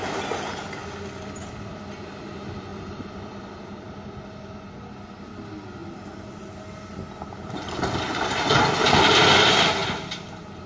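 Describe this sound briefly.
Heavy diesel engines of a Doosan DX380LC excavator and a standing Komatsu HM400 articulated dump truck running steadily.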